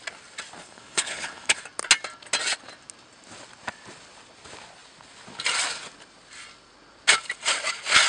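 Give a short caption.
Shovel scraping and chopping into dry soil and earth clods, breaking down a huatia earth oven over hot rocks and potatoes. Irregular scrapes and crunches.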